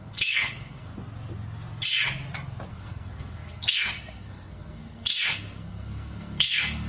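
Long-tailed macaque giving short, high shrieks that fall in pitch, six in a row about one to two seconds apart, as its wound is cleaned: cries of pain. A low steady hum runs underneath.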